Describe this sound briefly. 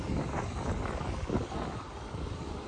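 A stripped, engineless SUV being pulled up steel loading ramps onto a flatbed trailer's diamond-plate deck.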